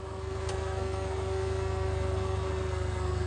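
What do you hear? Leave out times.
Suzuki Jimny JB23's small turbocharged three-cylinder engine running under load while off-roading, a loud low drone.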